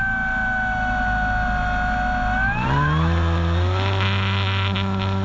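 Radio-controlled model airplane's motor and propeller, heard from a camera on board: a steady whine sinking slightly in pitch, then about two and a half seconds in it rises quickly as the throttle is opened and settles into a steady, higher buzz, dropping a little near the end.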